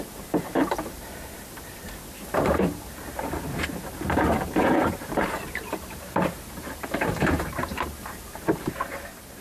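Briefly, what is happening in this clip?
Intermittent knocks, bumps and scraping rustles as old rubber freshwater hoses are worked loose and pulled out of a sailboat's engine compartment, with a few sharper knocks among them.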